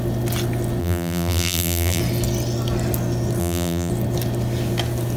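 Lemon squeezed by hand over a glass bowl: soft, faint squishing, a little louder about one and a half seconds in, over a steady low hum.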